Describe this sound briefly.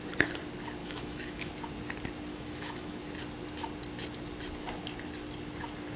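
A British Shorthair cat chewing a dried treat.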